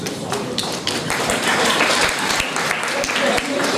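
Audience applauding: many hands clapping at once in a hall.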